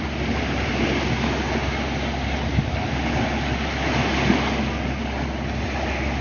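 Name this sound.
waves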